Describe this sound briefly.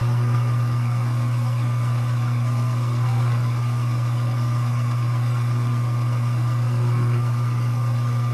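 Rocket R60V espresso machine's pump humming steadily while an espresso shot is extracted at the nine-bar stage of a pressure-profiled shot.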